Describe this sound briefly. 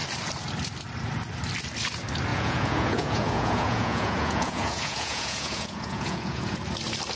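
A stream of water pours and splashes into a plastic basin of eels held in a plastic colander, filling the basin with a steady rushing, splashing sound.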